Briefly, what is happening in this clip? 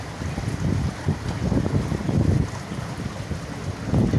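Floodwater rushing and splashing as a train runs through water covering the track, with wind buffeting the microphone in irregular low gusts.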